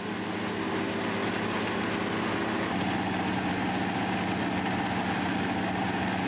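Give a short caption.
Sawmill circular saw and its drive running with a steady hum, rising into a high whine in several stretches as the blade cuts through a log.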